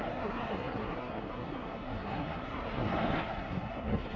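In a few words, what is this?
ocean waves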